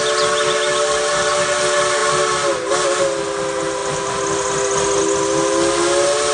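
Steam locomotive whistle blowing one long blast over a hiss of steam. It sounds a chord of several notes at once, wavering briefly about three seconds in.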